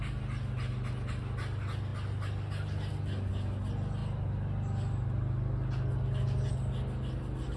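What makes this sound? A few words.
dog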